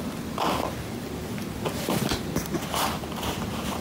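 A few brief, faint rustles and crinkles from handling a kurti as it is laid flat and smoothed out, the loudest about half a second in and others around two and three seconds in.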